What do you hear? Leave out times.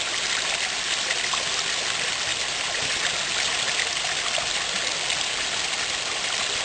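Small mountain-stream waterfall rushing and splashing steadily over rocks.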